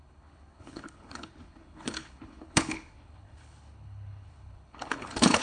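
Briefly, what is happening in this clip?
Plastic toy cars and a toy figure on a skateboard being handled and pushed across artificial grass.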